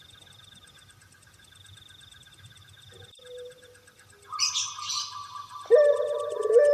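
Puter pelung dove calling: a few high chirps about four seconds in, then a loud, long, steady coo starting about five and a half seconds in. A faint pulsing background runs beneath.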